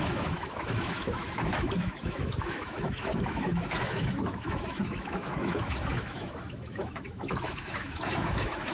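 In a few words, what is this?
water lapping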